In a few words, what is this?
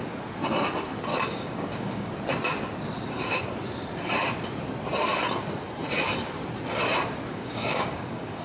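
scraping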